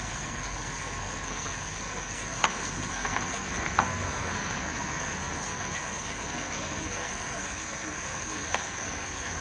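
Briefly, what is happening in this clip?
Insects chirring steadily in a continuous high drone.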